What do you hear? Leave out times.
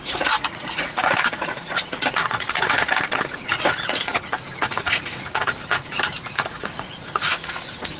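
Particleboard panels of an IKEA Malm chest of drawers being fitted together by hand, with a screwdriver in use.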